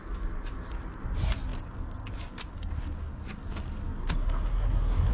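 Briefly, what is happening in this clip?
A motor vehicle passes.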